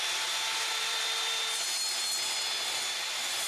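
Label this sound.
power saw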